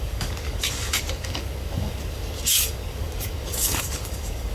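Printed card inserts and lobby cards being handled and slid against each other: faint paper rustles and small taps, with one louder brief swish of card a little past halfway.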